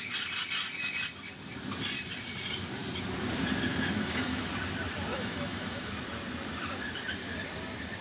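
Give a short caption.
Steam locomotive working a passenger train past at close range.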